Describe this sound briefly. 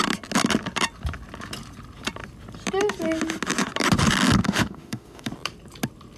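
Handling noise on a phone's microphone: rubbing, scraping and crackling as the phone is grabbed and moved, in two loud stretches with sharp clicks between them.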